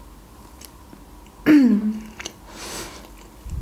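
A woman's short wordless hum, falling in pitch, a little under halfway through, followed by a soft breath. A few faint mouth clicks.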